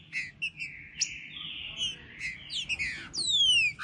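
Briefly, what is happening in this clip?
Green-winged saltators (trinca-ferro) singing and calling in a dense, overlapping chorus.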